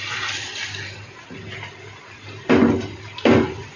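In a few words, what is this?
rice pouring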